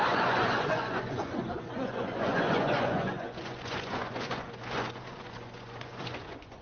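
Studio audience laughing in two waves, the first right at the start and a second about two and a half seconds in. Crinkling plastic bin-bag rustles come in between and after.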